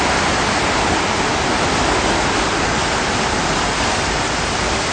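Steady rushing rumble of an approaching JR Freight EF81 electric locomotive and its container freight train, with no horn or distinct clicks.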